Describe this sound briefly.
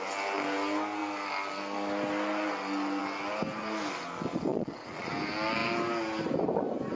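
CRRC 26cc two-stroke gasoline engine of a model aerobatic airplane running in flight.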